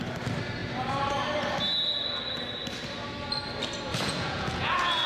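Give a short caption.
Indoor volleyball game in a gymnasium: players shouting and calling, the ball struck and bouncing on the hardwood floor.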